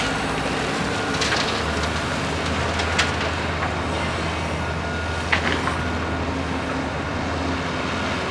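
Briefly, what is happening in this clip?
Caterpillar D400E articulated dump truck's diesel engine running steadily at raised revs while the hydraulic hoist tips the body up to dump its load.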